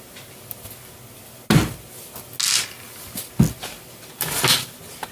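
Small metal screws and parts handled and set down on a wooden workbench: four light clicks and knocks over a few seconds, the first coming about one and a half seconds in.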